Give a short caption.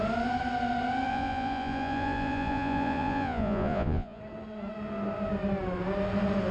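ImpulseRC Alien FPV racing quadcopter's motors and propellers whining, heard from its onboard camera, the pitch rising and falling with the throttle.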